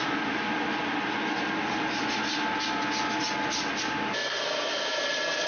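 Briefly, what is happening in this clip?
A steady mechanical hum, like a shop machine running, with scattered light clicks and knocks as wooden core-box pieces are handled and fitted together on a bench.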